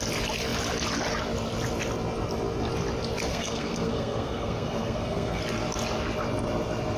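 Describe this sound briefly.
Hands splashing and sloshing in shallow muddy water while groping for fish, in two longer spells with a few single sharp splashes between, over a faint steady hum.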